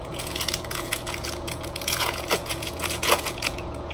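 Foil wrapper of a Topps Chrome trading-card pack crinkling as it is opened, a dense run of sharp crackles with the loudest snap about three seconds in.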